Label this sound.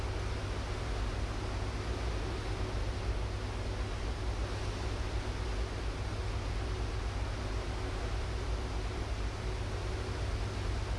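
ferry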